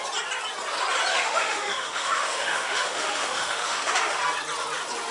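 Hall chatter: many voices talking at once, with bits of laughter.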